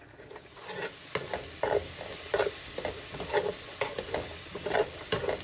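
Diced onion frying in a hot metal pan: a steady sizzle builds about half a second in, while a metal slotted spoon stirs and scrapes it across the pan bottom in repeated strokes, roughly two a second.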